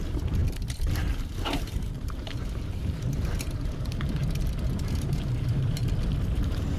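Mountain bike riding over a forest trail: a steady low rumble of wind and tyre noise on the camera microphone, with scattered clicks and rattles from the bike.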